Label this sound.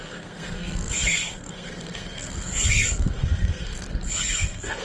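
fishing reel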